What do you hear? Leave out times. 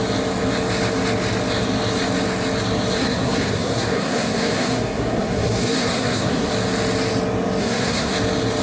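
Airbrush blowing air only, with no paint, over a freshly painted plastic part to dry it.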